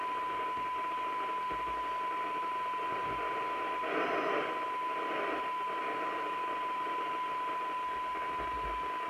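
A Maxcom 6E FM CB receiver is putting out a steady 1 kHz test tone over hiss: a weak tone-modulated signal from a signal generator, held near the limit of the receiver's sensitivity while its coils are tuned. The hiss swells briefly about halfway through.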